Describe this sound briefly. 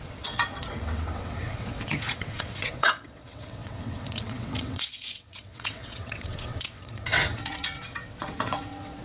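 Dry wooden stick being shaved with a knife and split by hand into thin kindling strips: irregular scrapes, small cracks and snaps, with a few sharp metallic clinks.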